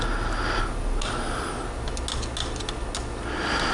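Light clicks and taps of hands and a screwdriver working on the sheet-metal tape mechanism of a Pioneer CT-50R cassette deck, with one sharp click about a second in and a quick run of clicks a little past two seconds.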